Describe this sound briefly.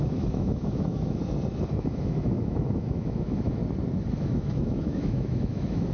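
Kawasaki Z650 parallel-twin engine running steadily while the motorcycle is ridden.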